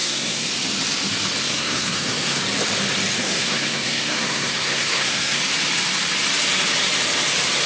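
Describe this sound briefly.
N scale model trains running on the layout: a steady hissing whir of small motors and wheels on the track.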